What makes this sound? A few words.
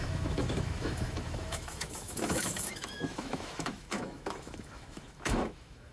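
car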